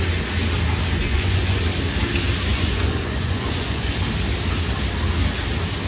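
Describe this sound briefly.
Handheld shower head spraying water steadily into a bathtub, onto a large dog being bathed.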